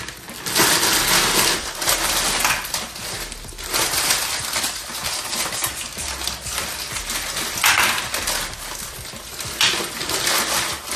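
Food frying in a hot pan, with a steady sizzle and scattered clatter from a utensil. There are two sharp clacks, one about seven and a half seconds in and one about nine and a half seconds in.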